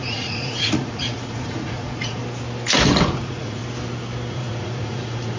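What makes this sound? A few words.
door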